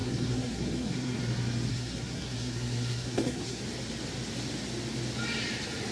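A steady low hum under an even hiss, with a faint voice-like sound near the end.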